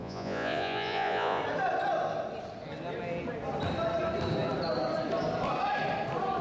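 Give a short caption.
Basketball dribbling on a hard indoor court, mixed with players and spectators calling and shouting, all echoing in a large hall.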